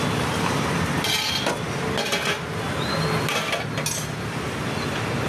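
Stainless-steel serving ladle clinking against steel curry pots as curry is served, a series of sharp metallic clinks over a steady low background noise.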